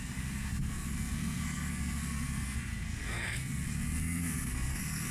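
Off-road 4x4's engine running at low speed while crawling over rocks, its note growing stronger past the middle. A single sharp knock sounds about half a second in.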